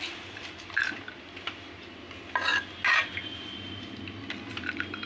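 Steel ladle clinking and scraping against metal cookware as curry is served out. A few short sharp clinks, one about half a second in and two close together around two and a half seconds in, over a low steady hum.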